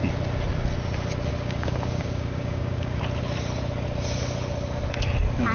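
Steady low engine hum, unchanging throughout, with a brief bit of voice at the very start.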